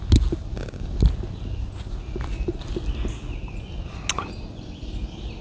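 Two low thumps about a second apart near the start, then a sharp click a little past three and a half seconds in, over a quiet outdoor background. These are the sounds of someone shifting and stepping while holding the camera.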